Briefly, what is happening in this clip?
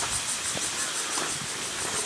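Cicadas buzzing in a steady, high, rapidly pulsing chorus over faint outdoor background noise.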